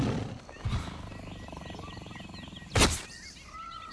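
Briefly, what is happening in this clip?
Echoing sports-hall sounds.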